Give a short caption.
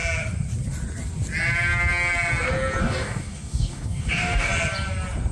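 Suffolk sheep bleating.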